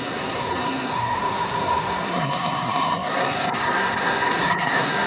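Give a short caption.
Steady machine hum of a Hwacheon CNC lathe standing under power, its hydraulic power unit's electric motor and pump running.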